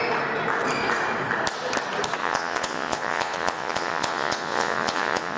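Table tennis balls clicking off rackets and tables, a quick run of sharp clicks starting about one and a half seconds in, over the steady murmur of a sports hall with several tables in play.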